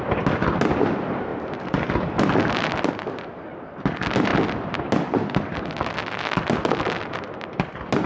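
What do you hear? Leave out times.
Fireworks display: a dense, continuous run of bangs and crackling bursts.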